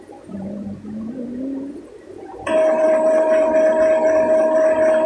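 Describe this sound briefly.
Epson inkjet printer running its motors.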